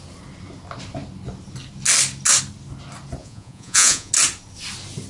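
Salt jar shaken over zucchini slices: two pairs of short, crisp rattling shakes, about two and four seconds in.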